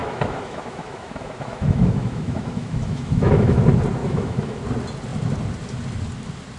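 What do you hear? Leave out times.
Heavy rain falling steadily, with a thunderstorm: about five loud crashes of rolling thunder in quick succession.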